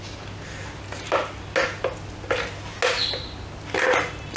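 A spoon knocking and scraping against a plastic chopper container and a bowl while thick ground chicken paste is emptied out: about five short, sharp knocks spread over a few seconds.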